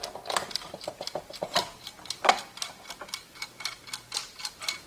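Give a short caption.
Vintage German Weimar Uhren mechanical kitchen timer running, its clockwork giving a fast, even ticking, with a few louder knocks and rubbing sounds from the dial being turned and the timer being handled.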